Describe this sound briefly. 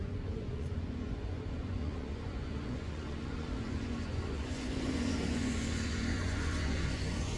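A motor vehicle passing.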